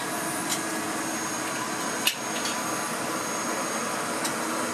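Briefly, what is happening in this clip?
Steady hum and whir from the Oigawa Railway ED90 rack electric locomotive ED902.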